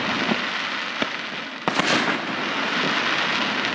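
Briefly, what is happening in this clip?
Aerial firework shells bursting during a fireworks display.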